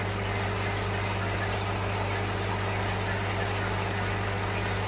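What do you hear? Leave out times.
Aquarium pump humming steadily, with water trickling and bubbling through the tank equipment.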